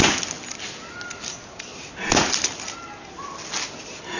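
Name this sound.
wooden beater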